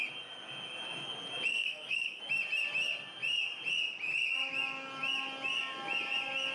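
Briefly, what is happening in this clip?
Whistles blown by marchers in a street demonstration.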